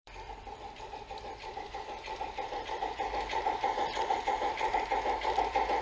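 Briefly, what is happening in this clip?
G-scale garden model train running along the track: its motor and gearing whir with a fast, even rattle of wheels on rail.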